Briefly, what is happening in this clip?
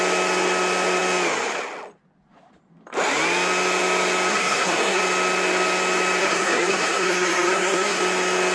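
Small gas chainsaw running at high revs, the nose of its bar carving the rounded top of a two-inch green pine branch.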